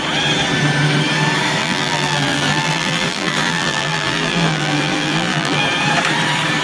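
iRobot Roomba 880 robot vacuum running on carpet: a steady motor and brush hum with a faint whine, and one sharp knock about halfway through.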